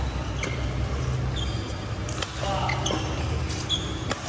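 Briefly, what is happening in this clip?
Badminton rally: rackets strike the shuttlecock with several sharp cracks at irregular intervals, mixed with short high squeaks of shoes on the court floor, over a steady low hum of the hall.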